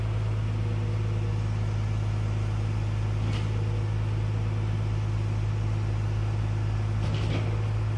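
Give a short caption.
Wheel loader's diesel engine running steadily at high revs, working its hydraulics to raise the bucket under the weight of a wrecked truck chassis, with a few sharp knocks along the way.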